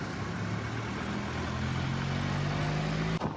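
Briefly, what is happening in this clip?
Mercedes-Benz W123 200D four-cylinder diesel engine pulling as the car drives, heard from inside the cabin.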